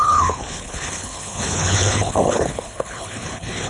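Street traffic: a vehicle engine running low, swelling in the middle, with a single short high note falling in pitch near the start.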